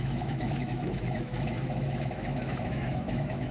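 Engine of a classic Ford Torino fastback muscle car running steadily at low revs as the car rolls slowly past.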